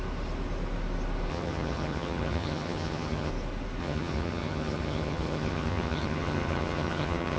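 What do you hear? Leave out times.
A heavy vehicle engine running steadily, a low even drone with no change in speed.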